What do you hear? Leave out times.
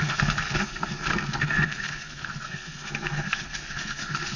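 Mountain bike riding fast down a rough forest singletrack: tyres running over dirt, stones and dry leaves.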